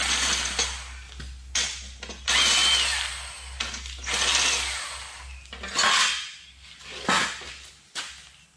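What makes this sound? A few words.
power tool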